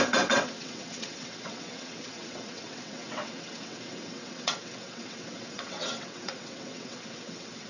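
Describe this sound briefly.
Chopped onions sizzling in a frying pan as a wooden spoon stirs and scrapes them in several bursts of quick strokes.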